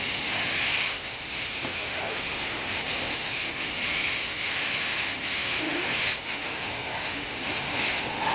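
Steady hiss of water being sprayed onto a fire's smouldering debris during firefighting.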